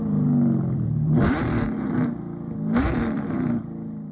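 Car engine revving up and falling back, with two louder surges about a second and a half apart, then fading out near the end.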